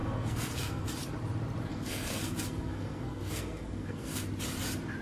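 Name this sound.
vegetable peeler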